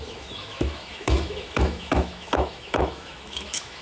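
A blade chopping in a steady rhythm: about six sharp strokes, roughly two a second, with a short pause near the end.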